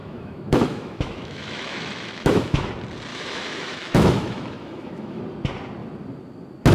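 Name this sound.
fireworks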